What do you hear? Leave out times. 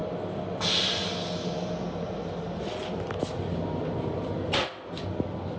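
Metro-North M7 railcar toilet flushing.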